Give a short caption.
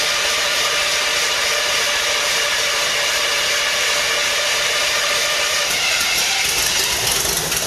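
Chevrolet 267 small-block V8 cold-started.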